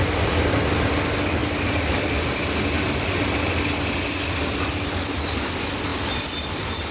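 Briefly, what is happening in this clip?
A long freight train of tank wagons behind an electric locomotive rolling past, building steadily louder with a low rumble of wheels on rail.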